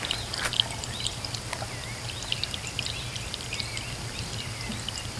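Water poured from a watering can trickling through a small funnel into a buried clay olla, gurgling with many short high blips as it fills.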